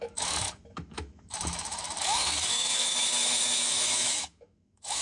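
Milwaukee M12 cordless ratchet run in a couple of short bursts, then held for about two seconds with its motor spinning up in pitch, and given one last brief blip near the end. It is backing off the T-bolt hose clamp on a turbo charge tube until the clamp comes loose.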